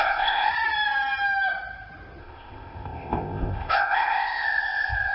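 Rooster crowing twice, each crow a long, slightly falling call of about a second and a half.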